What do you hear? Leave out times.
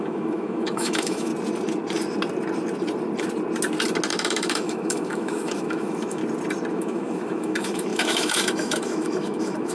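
Scattered knocks and clicks as a square red cedar block is handled and mounted between the centres of a wood lathe, over a low steady hum.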